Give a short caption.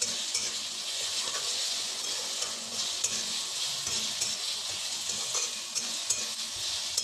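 Onion and chilli-ginger-garlic paste sizzling in hot oil in a pan while a spatula stirs them, with frequent light clicks and scrapes of the spatula against the pan.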